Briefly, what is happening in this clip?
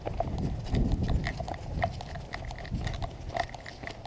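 Footsteps of a person and two leashed dogs walking over dry grass, an irregular patter with scattered light clinks.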